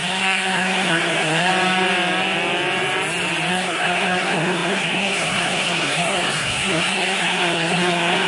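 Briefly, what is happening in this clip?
Several two-stroke underbone race motorcycles running hard, their engine notes climbing and dropping with throttle and gear changes as they pass.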